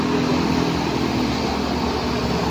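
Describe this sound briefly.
Heavy diesel truck and bus engines running steadily as they climb a steep hairpin bend.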